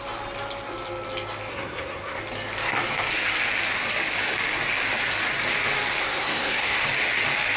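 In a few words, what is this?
frying meat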